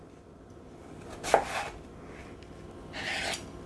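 A chef's knife cutting through a raw turnip onto a cutting board: one sharp chop about one and a half seconds in, then a short scraping sound of about half a second a little later.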